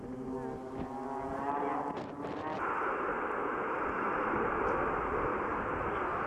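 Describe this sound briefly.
Harrier jump jet's engine running loud and steady as the jet lifts off and climbs away.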